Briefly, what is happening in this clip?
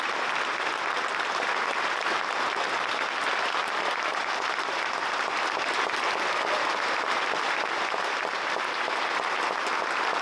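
A church congregation and choir applauding: many hands clapping together in a steady, sustained ovation.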